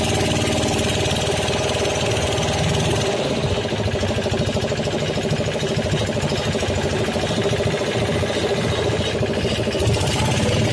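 Small engine of a long-tail boat motor running steadily, with a rapid knocking beat.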